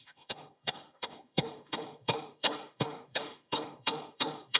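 A steady run of sharp knocks, about three a second, evenly spaced and growing a little stronger after the first second.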